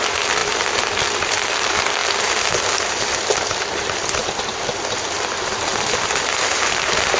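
Light rain pattering steadily, with scattered small ticks.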